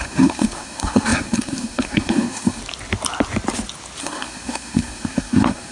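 Colored pencil scratching on paper in short, irregular strokes, with scattered small clicks and taps as the pencil and paper are handled.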